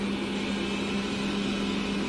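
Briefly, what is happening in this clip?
Xiaomi Mi Robot Vacuum running steadily while cleaning. Its suction gives an even rush of air with a low hum and a higher whine on top.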